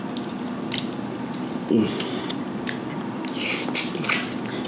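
A man eating a boiled head-on tiger shrimp with his hands: small clicks as the shell is pulled apart, a short hum about two seconds in, then wet biting and chewing near four seconds.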